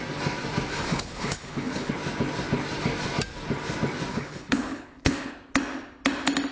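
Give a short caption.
A power hammer pounds a hot steel bar in rapid, continuous blows, drawing it out into a handle.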